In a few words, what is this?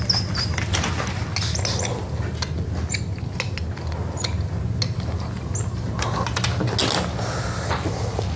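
clicks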